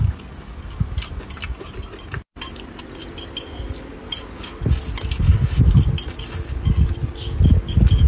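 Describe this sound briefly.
Chopsticks clicking and scraping against a ceramic plate, mixed with close chewing sounds, irregular throughout.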